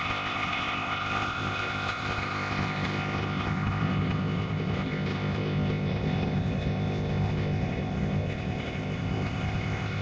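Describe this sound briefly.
Refrigeration vacuum pump, oil-sealed, running steadily and loudly. It is pulling a vacuum on an R32 window air conditioner's refrigerant circuit through the low-side line, drawing out the fumes left from brazing.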